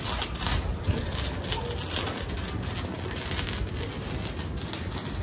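A lit firework fizzing and crackling steadily, many fine clicks running together.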